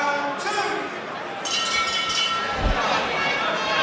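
Boxing ring bell rung about halfway through, a steady metallic ring that fades over a second or two, signalling the start of the round. A voice calls out just before it.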